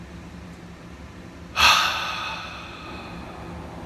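A man's long breath out, a sigh through the mouth, starting suddenly about two seconds in and fading away over a second and a half, over a faint steady low hum.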